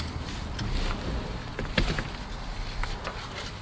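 Scattered sharp clicks and knocks of hand tools and metal fittings while the gear shift cables are disconnected from an MG TF, the loudest knock near the end, over a low steady hum.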